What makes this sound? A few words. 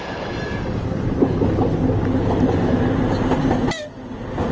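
train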